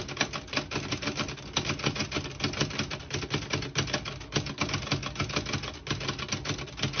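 A 1941 Remington Quiet Model 1 portable typewriter being typed on: a quick, steady stream of muffled keystroke clacks, several a second. The keys strike cleanly, with none skipping or sticking.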